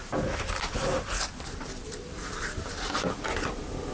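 A deck of large tarot cards being handled: cards sliding and rustling against each other as the deck is picked up and a card is drawn, with several sharp card snaps, one around a second in and a cluster near the end.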